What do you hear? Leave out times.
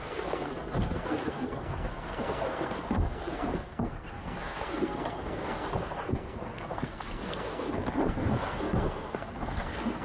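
Sea water splashing and lapping against a kayak in irregular sharp splashes, with wind buffeting the microphone.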